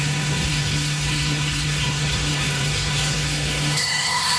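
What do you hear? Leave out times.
Thermwood Model 53 CNC router machining a volute: a steady hum from the running machine under a loud hiss of cutting.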